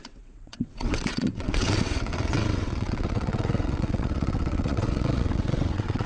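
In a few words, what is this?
motorcycle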